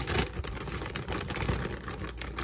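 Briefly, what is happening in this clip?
Rapid, irregular clicking and clattering of things being handled in a kitchen.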